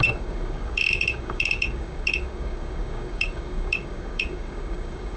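Riden RD6018 power supply's built-in buzzer giving short, high-pitched key beeps as its controls are operated to step the date setting: a quick run of beeps, then single beeps about half a second apart.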